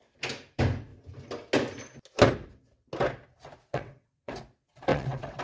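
A cheap socket set in its plastic case being handled: a dozen or so irregular knocks and clunks, the loudest about two seconds in, as the case is set down on a wooden workbench and opened.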